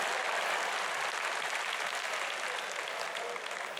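A large congregation applauding, a dense patter of many hands clapping that gradually dies away.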